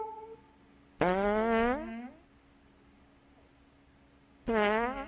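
A husky's howl tails off at the start. Then come two loud, buzzing fart sounds, each starting suddenly: the first, about a second and a half long, rises in pitch; the second, shorter and near the end, dips and then rises.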